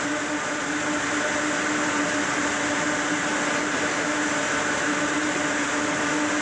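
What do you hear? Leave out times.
Ring spinning frames running: a loud, steady whir of many spindles turning at speed, with a constant hum throughout.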